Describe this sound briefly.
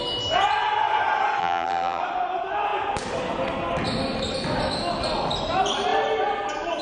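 A basketball bouncing on a gym floor during a game, with players' voices echoing in the large hall.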